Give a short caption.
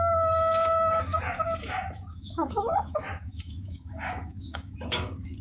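Philippine native chickens.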